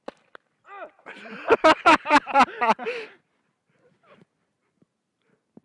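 A man laughing hard in repeated bursts, loud enough to overload the microphone, for about two seconds. A single sharp crack comes near the end.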